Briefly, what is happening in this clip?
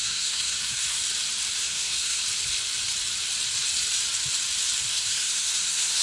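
Pieces of northern pike frying in butter in a skillet: a steady sizzle. A few light taps of a fork against the pan as the pieces are turned.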